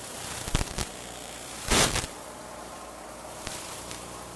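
Radio static from a cheap wireless spy camera's link: a steady hiss and buzz, broken by two sharp cracks about a second in and a louder burst of crackle around two seconds, with faint ticks later.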